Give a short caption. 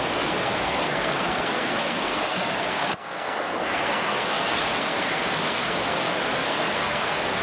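Loud, steady rushing noise of competitive swimmers splashing through a freestyle sprint.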